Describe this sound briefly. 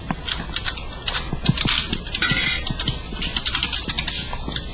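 Typing on a computer keyboard: an irregular run of key clicks.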